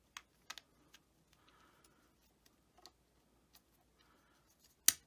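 Light clicks and taps of small 3D-printed plastic parts being handled and fitted together, with brief soft rustling between them and one sharper click about five seconds in.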